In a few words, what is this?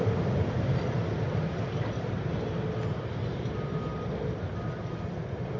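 diesel locomotive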